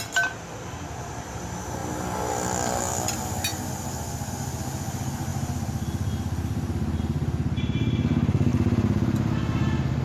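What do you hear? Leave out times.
Hammer blows on steel at the anvil while forging tongs from square bar stock, each a sharp ringing strike.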